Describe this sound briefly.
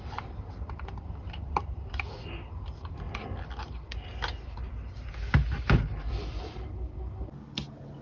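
Small hard-plastic toy parts being handled and pressed together: scattered light clicks and taps as a plastic torpedo is fitted to a toy boat's hull.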